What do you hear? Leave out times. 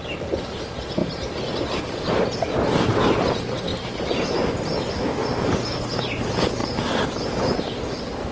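Horse walking under a rider on soft arena dirt: muffled, irregular hoofbeats and light knocks.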